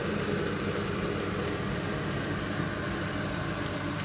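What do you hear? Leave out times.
Steady machine hum with an even hiss over it, unbroken and unchanging.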